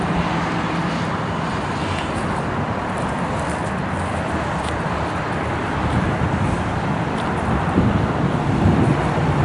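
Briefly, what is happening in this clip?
Steady motor-vehicle noise: a low engine hum that shifts in pitch over a constant wash of noise.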